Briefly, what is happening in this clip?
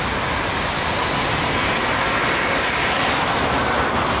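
Steady rushing noise of the flooded Delaware River running high and fast, with wind on the microphone.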